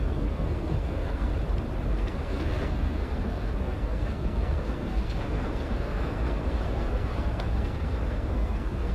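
Steady wind rumbling on the microphone over the soft, continuous wash of small sea waves.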